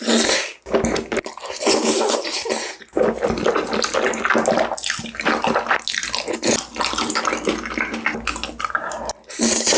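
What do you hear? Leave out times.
Close-miked slurping of noodles in thick black bean sauce, with wet chewing, in repeated bursts broken by short pauses.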